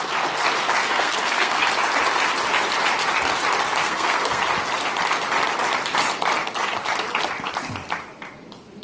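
Audience applauding: many hands clapping in a dense patter that dies away near the end.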